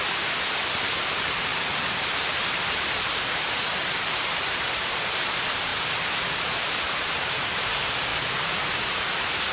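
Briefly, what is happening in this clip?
Tsugi no Taki, a tall waterfall dropping down a cliff face: a steady, even hiss of falling water.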